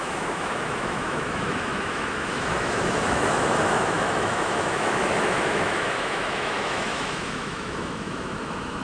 Noordwijk, Nederlands - The sea
Noordwijk-Aan-Zee, the sea at Kachelduin.
Noordwijk, Netherlands